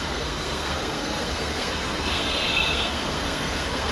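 Steady low rumble of idling car engines in an enclosed car park, with a faint high-pitched sound about two seconds in.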